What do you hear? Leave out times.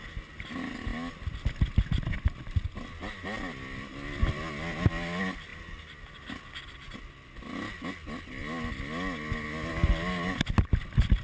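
Yamaha YZ two-stroke dirt bike engine revving up and down over and over as the throttle is opened and rolled off on a trail ride, with occasional sharp knocks.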